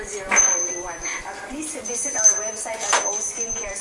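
A hanging string of small bells being knocked by a climbing green iguana: metallic jingling and clinking, with two sharper strikes about half a second and about three seconds in and a thin high ringing that carries on after the first.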